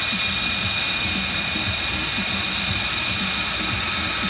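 Jet turbine running steadily: a high, even whine over a broad rush.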